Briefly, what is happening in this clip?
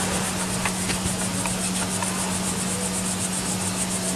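Fingers scratching a cat's fur.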